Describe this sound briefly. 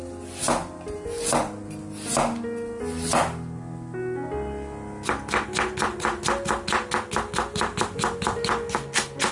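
Kitchen knife slicing carrot and chili peppers on a wooden cutting board.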